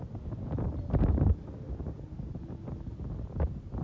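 Wind buffeting the microphone as the camera is swung through the air on a tall fairground ride, in uneven gusts with a louder one about a second in.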